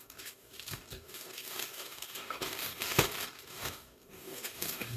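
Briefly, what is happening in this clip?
Packaging crinkling, rustling and tearing as a mailer is opened by hand.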